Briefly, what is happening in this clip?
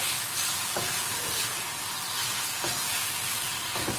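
Marinated turkey and vegetables sizzling in a hot wok on a gas burner while being stirred with a wooden spatula, with light scrapes and knocks against the pan.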